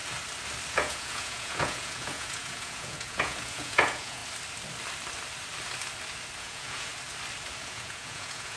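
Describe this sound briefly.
Vegetables sizzling in a hot skillet as they are stirred with a wooden spoon: a steady frying hiss with scattered knocks of the spoon against the pan.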